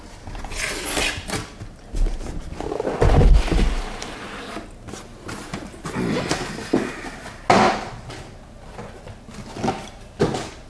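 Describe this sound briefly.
A cardboard shipping case being handled and opened, with irregular scraping and rustling of cardboard and plastic wrap, and knocks as shrink-wrapped hobby boxes are taken out and set down in stacks.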